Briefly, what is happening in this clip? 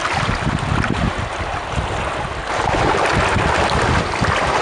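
Shallow sea water gently lapping and trickling over pebbles at the shore, with fine ticking from the water and stones and wind rumbling on the microphone.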